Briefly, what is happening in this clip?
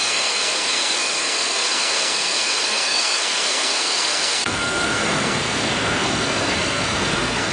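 Rolls-Royce Marine Spey gas turbine running steadily on a test stand.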